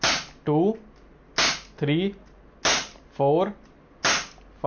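Crosman SNR357 CO2 revolver firing steel BBs: four sharp pops a little over a second apart.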